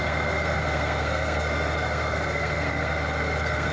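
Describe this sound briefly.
Fiat 100-90 tractor's diesel engine running steadily, heard from the driver's seat, with a steady high whine over the engine.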